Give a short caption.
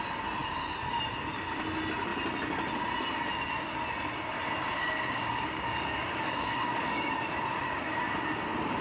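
Intermodal freight train cars loaded with highway trailers and containers rolling steadily past: the continuous rumble of steel wheels on rail, with a wavering high-pitched squeal from the wheels over it.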